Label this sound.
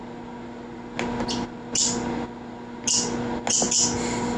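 clicks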